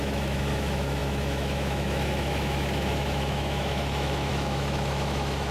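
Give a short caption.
Cessna 172's piston engine and propeller droning steadily in cruise, heard inside the cabin.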